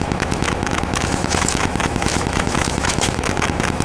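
Rapid, even clicking buzz of electrical interference on an external microphone, about a dozen clicks a second: the known interference from a GoPro camera running with its wifi on.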